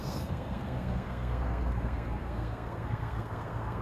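Wind rushing over a phone microphone while cycling, a steady low rumble with a brief high hiss just after the start.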